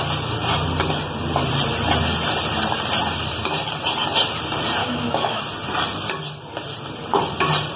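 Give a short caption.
A spatula stirring and scraping a thick spice paste in a hot kadai, knocking and clinking irregularly against the metal pan, over a faint sizzle. The paste is being fried down in oil with sugar mixed in.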